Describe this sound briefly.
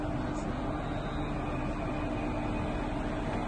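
WAP-4 electric locomotive moving slowly past at close range, giving a steady hum with one constant tone running through it. It grows slightly louder as it comes nearer.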